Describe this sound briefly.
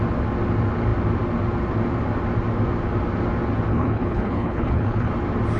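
Running sound inside a JR West 117 series motor car as it pulls away from a station: a steady rumble with occasional rail-joint clicks.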